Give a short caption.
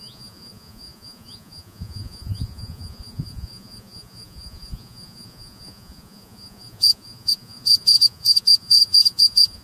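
European field cricket (Gryllus campestris) stridulating, rubbing its raised forewings together.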